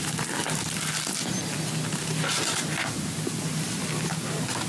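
Paper pages of a ring-bound handmade junk journal rustling and crinkling as they are handled and turned, in a few brief, faint bursts.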